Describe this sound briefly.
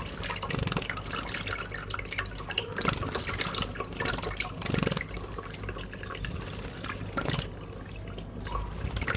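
Thin stream of tap water running into cupped hands, with irregular splashing and dripping as a small bird bathes and flutters in the pooled water.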